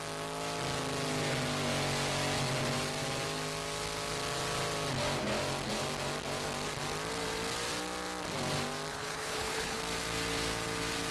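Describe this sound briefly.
Supercharged burnout truck engine held at high revs during a burnout, dipping and climbing again several times, with a steady hiss of spinning tires over it.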